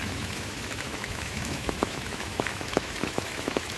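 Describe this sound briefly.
Light rain falling steadily.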